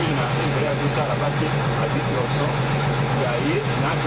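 Diesel engine of a wheel loader running steadily, a low even hum, with people's voices in the background.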